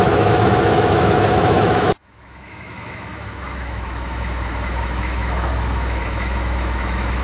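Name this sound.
forklift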